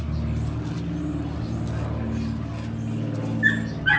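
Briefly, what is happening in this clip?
A dog barking in two runs of quick, high yaps.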